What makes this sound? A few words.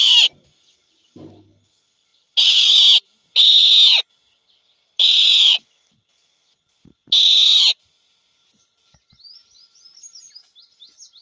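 roller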